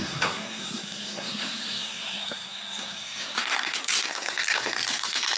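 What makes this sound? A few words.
packet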